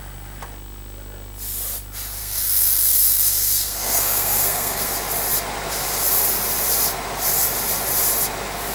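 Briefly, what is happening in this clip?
A spotting-table steam gun hissing in repeated bursts as it flushes steam through a stained garment.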